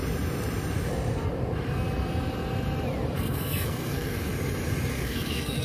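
Radio-controlled model excavator running with a steady low mechanical rumble as its arm and bucket move, with faint short whines over it.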